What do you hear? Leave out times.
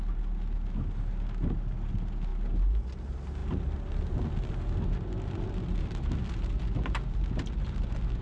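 A car driving in the rain: many small raindrop ticks on the car over a steady low rumble of engine and tyres on the wet road.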